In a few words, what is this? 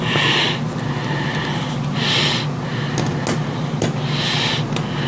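breathing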